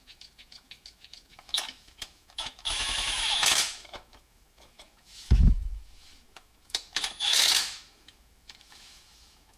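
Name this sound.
power tool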